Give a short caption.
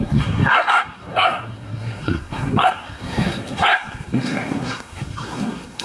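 Six-week-old puppies playing, with many short high-pitched yaps and squeals, some coming in quick runs.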